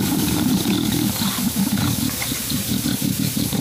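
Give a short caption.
Bulldog sniffing and breathing noisily close up, with irregular low rumbling snuffles and a few sharp clicks.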